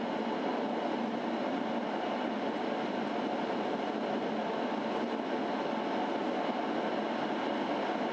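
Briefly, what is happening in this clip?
Tatra T6A5 tram running on rails through a tunnel.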